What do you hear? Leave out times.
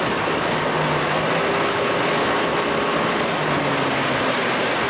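1992 Johnson 60 hp two-stroke outboard, running on swapped-in carburetors, pushing the boat along at speed with wind and water noise.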